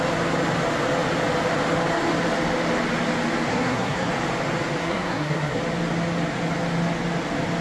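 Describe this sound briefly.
Steady low hum with a few held tones underneath a constant hiss: the background drone of an indoor bee wintering room.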